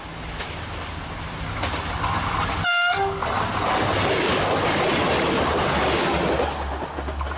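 An SNCF X 72500 diesel railcar approaches with a low engine hum that grows louder. About two and a half seconds in it gives a short horn blast, then passes close by with a loud rush of engine and wheel noise that fades slightly near the end.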